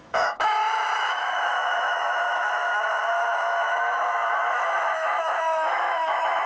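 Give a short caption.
A rooster crowing one very long, unbroken note.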